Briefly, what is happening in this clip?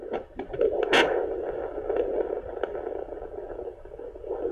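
Handheld pocket fetal Doppler's speaker playing a fetal heartbeat as a fast whooshing pulse, at about 125 beats a minute, under steady static hiss with several sharp crackles.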